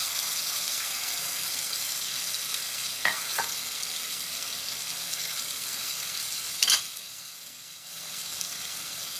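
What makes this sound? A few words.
frying pan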